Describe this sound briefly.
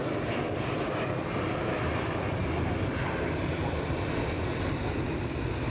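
Jet airliner's engines passing close overhead as it climbs out.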